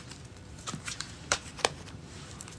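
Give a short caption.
A deck of tarot cards being shuffled by hand: irregular runs of short card snaps and slaps, with lulls between runs.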